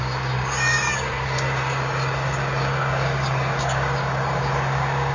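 A domestic cat gives one short, high meow about a second in, over a steady low hum.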